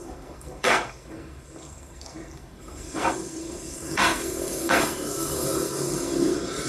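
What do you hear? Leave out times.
A steel spoon stirs a thick curry in a non-stick pan, scraping the pan and clinking against its sides several times.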